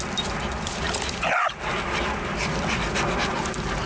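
Two young dogs, a Rhodesian Ridgeback and a Presa Canario, play-fighting, with one short, loud bark about one and a half seconds in.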